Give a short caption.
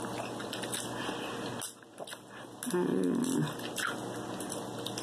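Cooked king crab leg shell being cracked and pulled apart by hand, a run of sharp irregular cracks and crunches.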